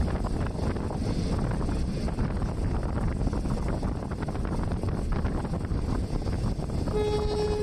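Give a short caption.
Steady running noise of a passenger train heard through an open coach window: wheels rumbling on the track with wind rushing past.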